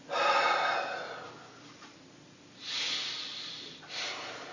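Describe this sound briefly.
A man's heavy, noisy breaths and sniffs, about four of them.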